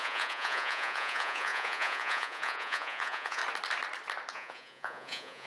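Audience applauding: dense clapping that dies away about four seconds in, leaving a few scattered claps.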